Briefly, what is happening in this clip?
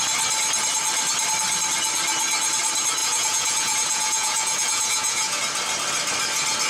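Arena crowd applauding and cheering, steady and loud.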